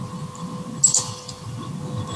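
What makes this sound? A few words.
click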